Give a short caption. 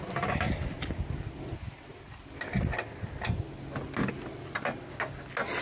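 A 12 mm wrench and bolts clicking and clinking against each other in irregular short taps, with a few louder knocks, as the bolts holding a minivan sliding door's center roller mechanism are loosened and taken out.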